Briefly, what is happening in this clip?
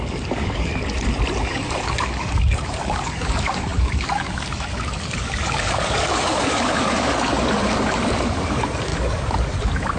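Water rushing and trickling past the floats of a pedal-driven water bike moving across calm water.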